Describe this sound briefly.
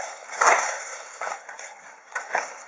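Spring airsoft AK-47 replica being handled and reloaded: irregular plastic clicks, scrapes and rattles, with a few sharp clicks among them.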